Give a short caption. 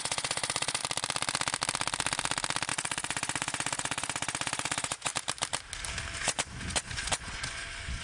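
Ego 08 paintball marker with a Virtue board firing on ramp.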